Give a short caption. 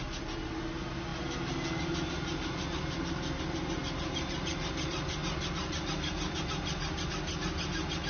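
Landini Rex tractor's diesel engine running under load on the road, heard from inside the cab.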